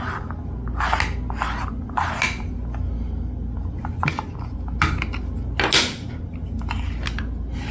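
Plastic clicks and short scrapes as the pocket magnifier's battery cover is slid along its grooves and pulled off the black plastic case: a handful of sharp clicks, the loudest about six seconds in, over a low steady hum.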